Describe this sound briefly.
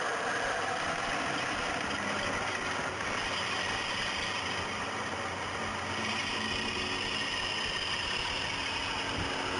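Model diesel train running on garden railway track.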